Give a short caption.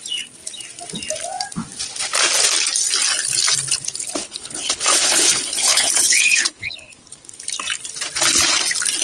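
Hands squeezing and crumbling lumps of wet red sand in a plastic tub of muddy water: wet squelching and gritty crumbling.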